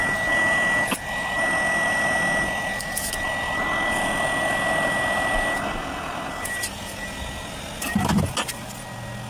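Hot air rework gun blowing a steady hiss of hot air onto a chip on a circuit board, reflowing the fluxed solder under it, with a thin high whine running along. The airflow eases off about six seconds in, and a short clatter follows about eight seconds in.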